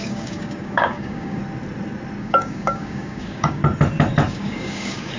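A utensil clinking against a metal saucepan of curry, with short ringing knocks: one about half a second in, two more near the middle, then a quick run of several clinks a little past halfway.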